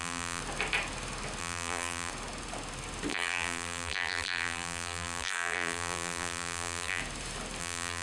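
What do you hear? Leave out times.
Scattered small clicks and taps as a paddleboard side fin is fitted and its set screws are driven with a screwdriver into the threaded plastic of the fin box. There are about a dozen short, irregular clicks, the loudest late on.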